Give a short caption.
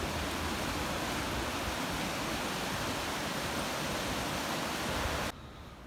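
River rapids rushing over rocks, a steady hiss of white water.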